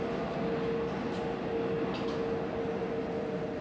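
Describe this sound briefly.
Subway train pulling out of an underground station and running off into the tunnel, its rumble slowly fading.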